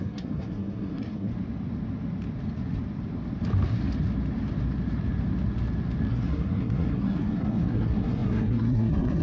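Cabin noise of a Boeing 737-800 with CFM56-7B engines landing, heard from a seat over the wing: a steady low roar of engines and airflow. About three and a half seconds in there is a sudden bump and jump in loudness as the wheels touch down, and the roar swells louder again near the end.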